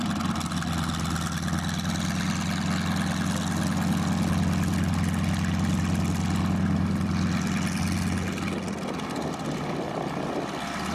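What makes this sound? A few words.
aircraft engine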